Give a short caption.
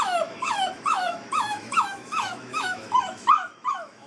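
Eight-week-old basset hound puppy crying at being shut in a crate.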